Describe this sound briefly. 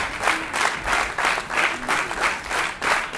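Audience applauding.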